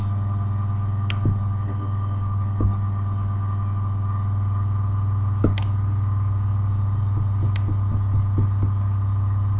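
Steady low electrical hum, picked up through a computer webcam's microphone, with a few soft clicks and knocks scattered through it.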